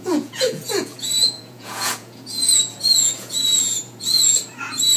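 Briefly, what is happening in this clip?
Doberman whining at a kitten.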